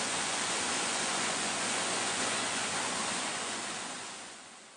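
Steady static hiss, fading out over about the last second.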